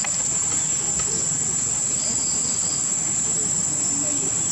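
Steady high-pitched drone of insects, with one sharp click about a quarter of a second in.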